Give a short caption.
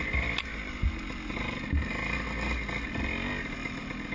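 Dirt bike engine running steadily while riding a rough wooded trail, with repeated sharp knocks and clatters and several bursts of heavy thumps as the bike bounces over roots, logs and branches.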